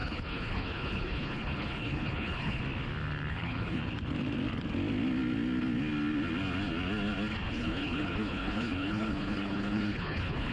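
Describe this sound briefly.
Several motocross bikes running together, their engine notes repeatedly rising and falling as the riders rev through the gears. The overlapping engines make a continuous loud din.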